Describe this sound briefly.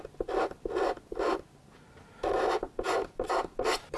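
Half-inch chisel held as a scraper, scraping lacquer finish off a guitar's wooden top in short repeated strokes.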